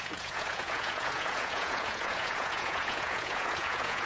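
Studio audience applauding: dense, steady clapping that breaks out suddenly.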